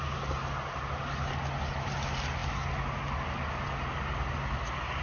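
Steady motor-vehicle engine noise with a constant low hum.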